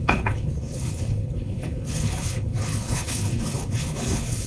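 Paintbrush scrubbing Mod Podge onto the wooden inside of a small vanity cavity: a run of irregular scratchy brush strokes, one every half second or so.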